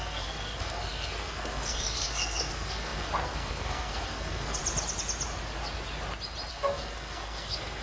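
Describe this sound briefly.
Birds chirping over steady rain.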